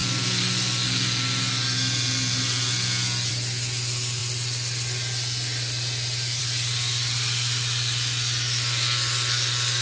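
Handheld electric trimmer running with a steady buzz as it is drawn over stubble on the neck.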